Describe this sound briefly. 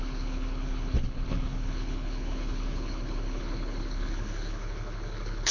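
CAT C7 diesel engine of a Ford F-650 dump truck running steadily.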